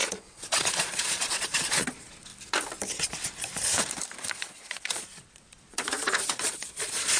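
Folded paper and thin card boxes rustling, crinkling and knocking together as a hand rummages among them in a cardboard box and lifts one out. The sound comes in irregular bursts, with a quieter stretch a little after five seconds.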